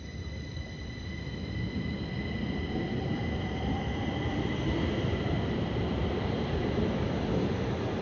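Stockholm metro train pulling out and accelerating along the platform. Its electric traction motors give a whine that climbs in pitch over a steady high whistle, and the wheel and track rumble grows louder about one and a half seconds in.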